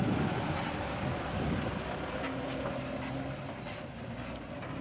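Mitsubishi Canter dump truck's diesel engine running as the truck pulls away on a dirt track, steadily getting quieter.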